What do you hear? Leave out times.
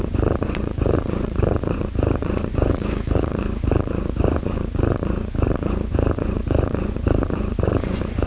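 Kitten purring, a low, rapid, pulsing rumble.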